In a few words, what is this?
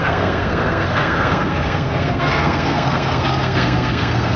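aircraft engine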